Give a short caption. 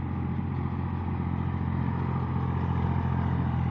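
Ursus 3512 tractor's three-cylinder diesel running steadily under load, pulling a Claas Rollant 44S round baler that is working hay.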